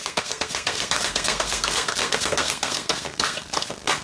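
A deck of tarot cards being shuffled in the hands: a fast, even run of card clicks, about ten a second.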